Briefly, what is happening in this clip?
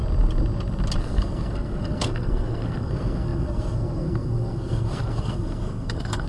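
Steady low rumble of a car's engine and tyres on a wet road, heard from inside the cabin, with a few scattered sharp ticks as rain strikes the windshield.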